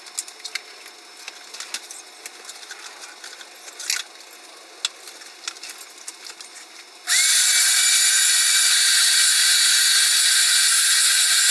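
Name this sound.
shop vacuum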